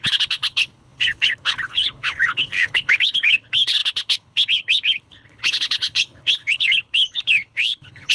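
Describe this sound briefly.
Red-whiskered bulbul singing.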